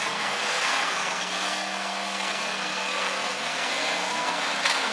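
Several demolition derby cars' engines revving up and down together in a dense, loud mix, with a sharp bang near the end.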